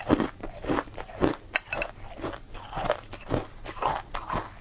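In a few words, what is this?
ice chewing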